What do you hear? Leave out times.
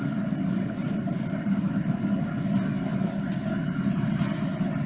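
Steady rumble of road traffic with no break or change in level, a recorded city-traffic ambience heard through the theatre's speakers.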